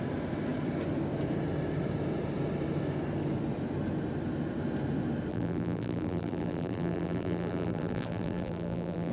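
Vehicle driving on the road, heard from inside the cab: a steady engine hum over even tyre and road noise.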